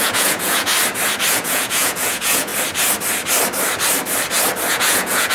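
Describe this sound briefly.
Hand block sanding cured body filler with 80-grit paper.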